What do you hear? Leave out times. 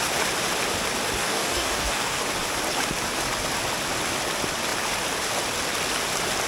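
Snowmelt-fed mountain river rushing through whitewater rapids over boulders: a steady, unbroken wash of fast-moving water.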